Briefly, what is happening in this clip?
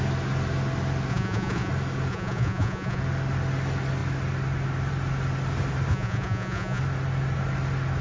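An engine running steadily: an even, unbroken drone with a strong low hum.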